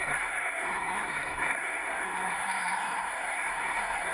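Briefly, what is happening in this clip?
Sport bike's engine heard onboard at speed on a race track, its pitch climbing and falling as the rider works the throttle, with quick breaks in pitch at gear changes.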